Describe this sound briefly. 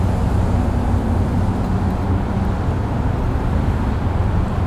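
Steady road traffic rumble from passing vehicles.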